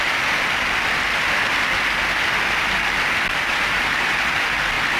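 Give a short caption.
Steady, even hiss like rain or static.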